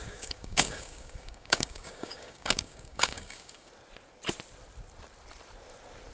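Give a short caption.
Repeated sharp chopping blows of a hand blade into a thin young tree trunk, about a dozen strikes at an uneven pace.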